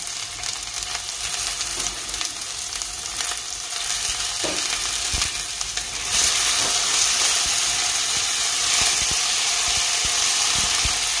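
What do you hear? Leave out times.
Garlic, onion and tomato sizzling in hot oil in a stainless steel pot.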